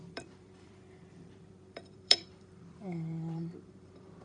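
Cutlery clinking against a ceramic plate and bowl in a few light taps, with one sharp clink about two seconds in. A short hummed voice follows just after, over a faint steady hum.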